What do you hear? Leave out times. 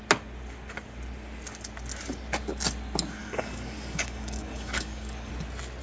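Hammer tapping a chisel into a rotted hull plank of a wooden boat.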